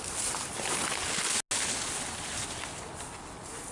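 Footsteps and rustling of garden foliage as someone walks through the plants, with scattered light crunches. There is a louder rustle about one and a half seconds in, then the sound cuts out for an instant and settles to a quieter hiss.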